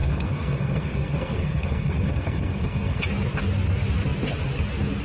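Outdoor ambience: a steady low rumble with scattered faint clicks and ticks, and one sharper click about two and a half seconds in.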